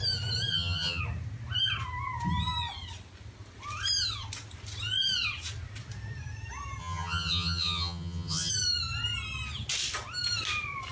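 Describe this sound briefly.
Cat mewing: a long run of short, high-pitched mews that rise and fall in pitch.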